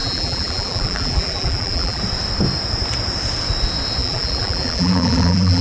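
Steady high-pitched chirring of crickets or other insects, with a brief low hum about four and a half seconds in.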